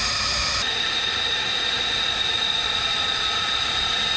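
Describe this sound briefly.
An F-35A's single F135 turbofan whines steadily on the ground. After a cut, the jet rolls past with a clear drop in pitch and fades away down the road.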